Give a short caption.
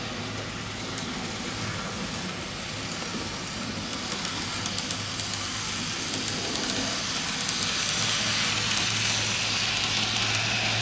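Kato N gauge Type 8620 steam locomotive model and Series 50 carriages running along the track.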